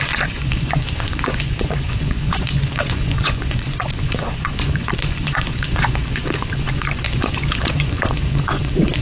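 A person making faint wet mouth sounds of a dog lapping up water, acted close to the microphone: irregular little clicks and slurps, one to a few a second.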